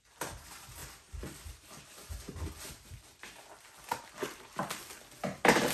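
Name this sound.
paper wrapping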